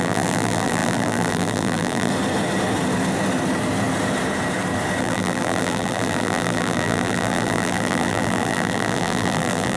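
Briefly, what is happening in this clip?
Outdoor dual-flame gas cooker burner running on high under a large pot of boiling water: a loud, steady rush with a thin, steady high tone over it.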